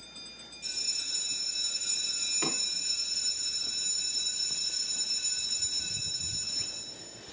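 Electric school bell ringing without a break. It starts suddenly about half a second in when a wall push-button is pressed, holds steady for about six seconds, then dies away near the end.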